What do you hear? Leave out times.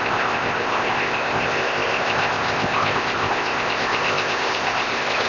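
Engines of vintage farm tractors running steadily at low speed as the tractors drive past one after another. There is a brief, louder burst late on.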